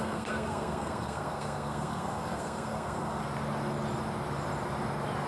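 Steady outdoor ballfield ambience dominated by a low hum of road traffic. Faint high ticking repeats about twice a second, and a single light click comes about half a second in.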